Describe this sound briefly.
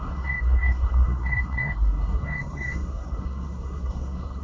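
Low, steady rumble inside a car idling at a stop, with a turn-signal indicator ticking.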